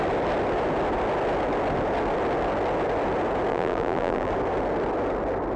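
Audience applauding loudly and steadily, on an old 1950s recording; the clapping dies away near the end.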